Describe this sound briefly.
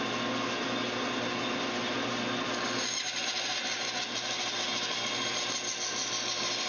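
Delta bandsaw running and cutting a wooden block, with a dust collector running alongside.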